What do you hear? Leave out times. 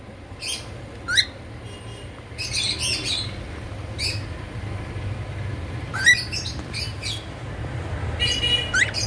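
Cockatiels chirping in short, sharp calls, scattered through the whole stretch and now and then in quick runs of several, with some calls sweeping upward. A steady low hum runs beneath.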